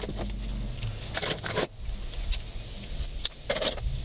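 Heavy battery cable and hand tools being handled: short clinks and knocks of metal and cable against the deck, over a low steady hum.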